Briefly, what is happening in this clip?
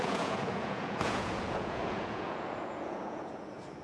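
Daytime aerial fireworks bursting overhead.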